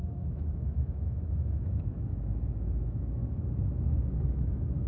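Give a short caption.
Steady low rumble of a car's engine and tyres on the road, heard from inside the cabin while driving.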